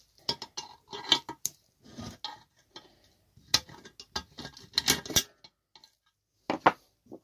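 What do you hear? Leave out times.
Small metal engine parts and hand tools being handled: irregular clinks and taps mixed with short bursts of scraping or brushing.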